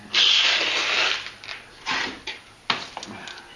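Small aquarium gravel rattling and shifting in an enamel pot as it is handled: a rattle of about a second, then a few shorter rattles and a click.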